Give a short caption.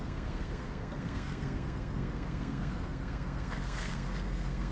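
Jet ski engine idling with a steady low hum, under wind buffeting the microphone and water washing around the hull.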